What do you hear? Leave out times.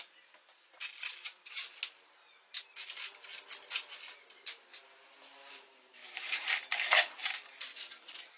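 Loose steel nuts, washers and bolts clinking and rattling against each other as they are picked through and slid around by hand on a workbench, with many sharp metal clicks and some scraping.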